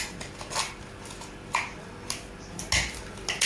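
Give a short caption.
Irregular light clicks, taps and rustles of glitter paper being handled and pressed into shape as a paper lantern is assembled.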